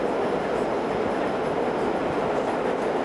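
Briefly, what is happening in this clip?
Restored 1930s R1–R9 subway cars running fast through a station, a loud, steady noise of wheels on track heard from inside the car.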